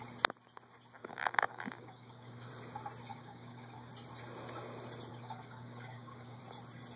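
A small plastic figurine and earbud cord being handled by hand: one sharp click about half a second in and a few softer clicks a second later, then faint rustling over a steady low hum.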